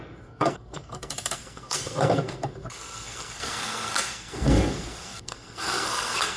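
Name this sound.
cordless drill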